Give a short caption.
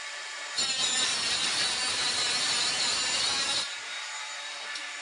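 Compact cordless cut-off tool cutting through spiral-reinforced clear plastic hose, its whine rising and falling as it bites.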